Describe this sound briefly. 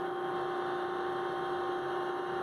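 Ship's crane motor switched on and running: a noisy, steady tone with overtones that holds the same pitch throughout.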